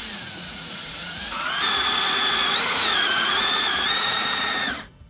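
DeWalt cordless drill with an Irwin step bit boring a hole through a refrigerator door. Its whine sags in pitch under load at first, then runs louder and steady with a slight wavering, and stops suddenly about four and a half seconds in.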